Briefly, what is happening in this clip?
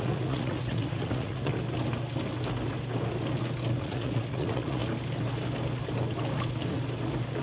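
Kenmore dishwasher running its wash cycle: a steady motor hum with water spraying inside the tub.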